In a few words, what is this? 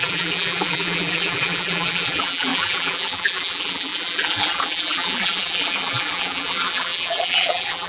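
water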